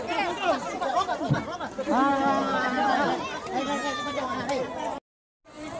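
Several people talking and calling out over one another, with one voice drawn out in a long call about two seconds in. The sound cuts out completely for a moment near the end.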